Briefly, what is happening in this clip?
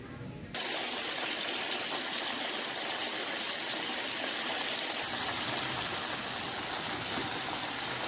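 Starch-coated chicken deep-frying in vegetable oil.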